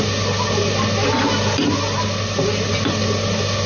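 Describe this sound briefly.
Steady sizzling hiss of food frying, with a few light knocks of a serrated knife on a wooden chopping board as raw chicken is sliced.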